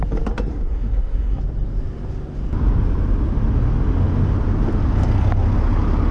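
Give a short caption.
Steady rushing noise of a bicycle riding along a busy city street: wind and road rumble on the microphone mixed with passing car traffic.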